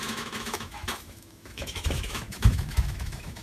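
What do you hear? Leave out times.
Cats moving about on a backdrop sheet.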